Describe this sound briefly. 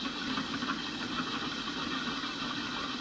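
Grain auger running while soybeans pour from a gravity wagon into its hopper: a steady mechanical rattle and rush that slowly grows quieter.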